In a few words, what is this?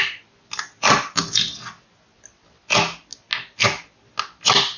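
slime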